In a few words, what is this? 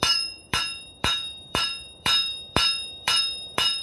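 hammer on anvil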